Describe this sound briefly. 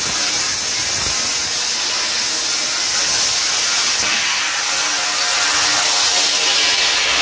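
Steady, loud hiss of compressed air blowing through the torch of a Hypertherm Powermax 45 plasma cutter with no arc lit.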